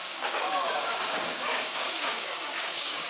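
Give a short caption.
Lamb and vegetables sizzling steadily on a grill, a constant crackling hiss.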